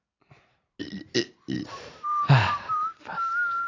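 A man burps about two and a half seconds in. This is followed by short whistled notes at a steady pitch, the last one held until the end.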